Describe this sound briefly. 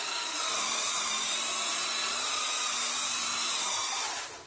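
Electric RC truck motors whining, the pitch rising and falling over and over as the throttle is worked, over the hiss of tyres spraying through shallow water. The sound drops away briefly a few times as the trucks let off.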